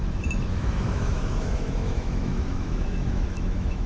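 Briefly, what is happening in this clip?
Steady wind rumble on the microphone of a moving bicycle, with motor vehicles passing in the next lane.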